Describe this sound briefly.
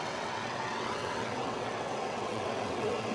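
Hand-held gas torch burning with a steady hiss as its flame heats a brass piece for tinning with solder.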